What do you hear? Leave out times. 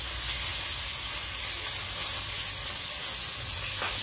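Steady sizzling of food frying in a pan on the stove.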